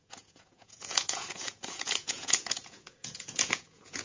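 Crinkly foil-plastic blind bag being handled and opened, a run of short, irregular crackles and rustles starting about a second in.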